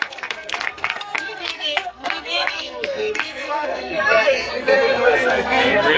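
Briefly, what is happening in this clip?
Several people squealing and yelping together in long drawn-out cries, breaking into excited chatter and laughter, as they react to electric shocks passed through their joined hands.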